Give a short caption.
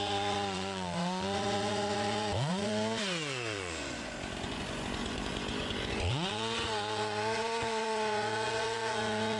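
Gas chainsaw revving up and cutting through a stack of slab wood at full throttle, its pitch sagging now and then as the chain bites.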